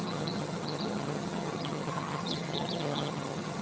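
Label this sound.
bird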